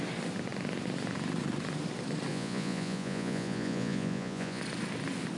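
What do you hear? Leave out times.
Domestic cat purring steadily and faintly while being rubbed and massaged.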